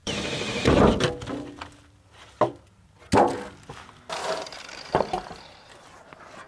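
A handful of irregular metal thunks and clatters, the loudest about a second in, as a sheet-metal heat shield with its rivets drilled out is worked loose and pulled off a truck cab's floor pan.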